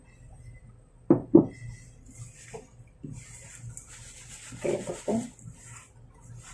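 A stainless steel mixing bowl knocking twice on the countertop about one and a half seconds in. Then tofu cubes are tossed and rubbed in a coating powder inside the bowl, with soft rustling and a few dull clunks.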